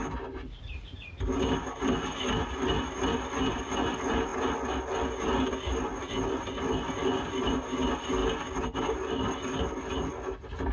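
Ceramic pestle grinding dry Prussian blue pigment in a glazed ceramic mortar: a continuous gritty scraping and rubbing, with a short break about half a second in.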